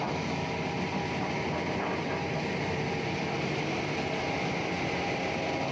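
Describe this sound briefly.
Doosan crawler excavator's diesel engine running steadily, with a few short metallic knocks.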